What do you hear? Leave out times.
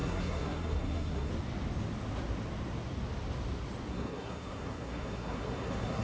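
Street traffic with trams running on street track: a steady mix of road-vehicle and tram running noise.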